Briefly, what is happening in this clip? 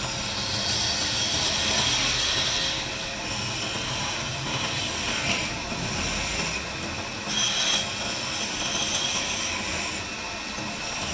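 Wood lathe running while a hand-held turning chisel cuts into a spinning wooden table leg, scraping off shavings in repeated spells of louder cutting.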